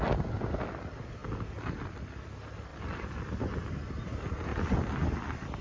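Wind rushing over the microphone on a moving motorcycle, a continuous low rumble with engine and road noise underneath; it eases a little near the middle and swells again about four and a half seconds in.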